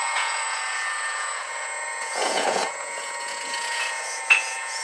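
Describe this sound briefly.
Hydraulic pump of a 1:14-scale RC Volvo EC380 model excavator running with a steady whine while the arm and bucket work.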